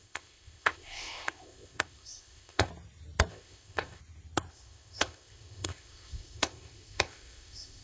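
A hammer striking the top of a post to drive it into the mud: about a dozen sharp blows, a little over one a second-and-a-half apart at first and settling into a steady beat of under a second each, stopping about three-quarters of the way through.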